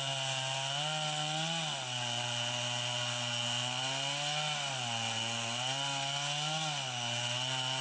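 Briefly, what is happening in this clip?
Two-stroke chainsaw cutting through wooden planks.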